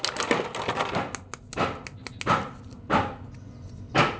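Clear plastic bag crinkling as a plastic action figure is taken out of it. A quick run of crackles for about two seconds, then three separate crinkles.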